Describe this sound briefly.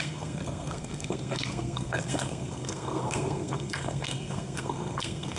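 Close-up eating: a man biting into and chewing a soft burger with lettuce and cucumber, with irregular wet mouth clicks throughout.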